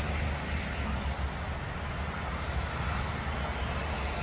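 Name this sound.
truck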